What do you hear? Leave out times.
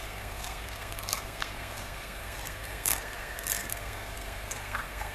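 A person chewing a whole raw shrimp: faint, scattered crunches and wet clicks.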